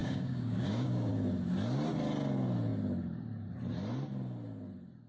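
A vehicle engine running and revving up and back down three times, cut off abruptly near the end.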